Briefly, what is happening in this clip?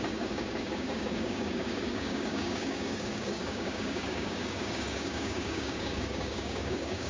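Freight cars of a Union Pacific train (boxcars, tank cars and covered hoppers) rolling past at speed, a steady, loud rumble and clatter of steel wheels on the rail.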